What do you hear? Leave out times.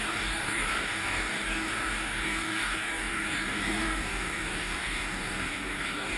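Snowmobile engine running at speed under a loud, steady rushing hiss.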